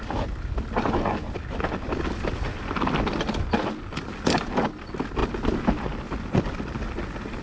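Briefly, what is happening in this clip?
Mountain bike riding down a rough trail: steady tyre noise on the dirt, with frequent sharp rattles and knocks from the bike as it runs over bumps.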